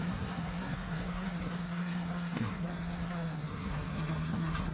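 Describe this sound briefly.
Engine of an 860 two-wheel-drive farm tractor running under load. Its speed sags and recovers again and again as it pushes soft, wet dirt and struggles for traction. A few sharp knocks and clanks come through over it.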